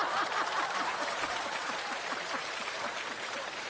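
Studio audience applauding and laughing after a punchline. The laughter is heard mostly in the first couple of seconds, while the clapping carries on and slowly eases off.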